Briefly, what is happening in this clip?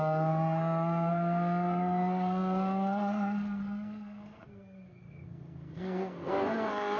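Rally cars, Peugeot 106s among them, driven flat out on a gravel stage: the four-cylinder engines rev hard, the pitch climbing through each gear and dropping at every shift and lift, and swooping up and down through the corners. Tyres scrabble and skid on the loose gravel.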